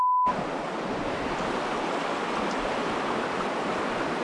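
A steady, high-pitched censor beep that cuts off about half a second in, followed by the steady rush of a shallow stream running over rocks.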